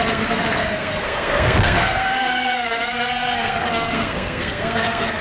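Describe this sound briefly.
Brushless motors and propellers of a ZMR FPV quadcopter whining in flight, heard from its onboard camera with wind rush.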